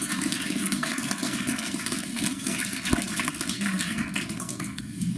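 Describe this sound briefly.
Audience applauding.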